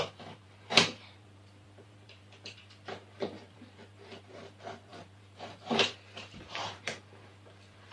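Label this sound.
cardboard box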